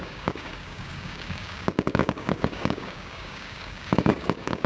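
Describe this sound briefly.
Fireworks display.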